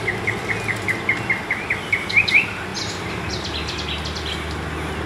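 Nightingale singing: a phrase of about a dozen quick, evenly repeated notes that grow louder and end in a sharper flourish about two and a half seconds in, followed by a few high thin notes. A steady background hiss runs underneath.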